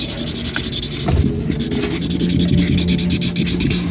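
Marker scribbling back and forth on cardboard, colouring in a checkerboard square, in many short rubbing strokes. There is a single light knock a little over a second in.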